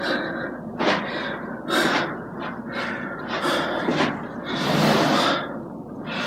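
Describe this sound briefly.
A man breathing hard.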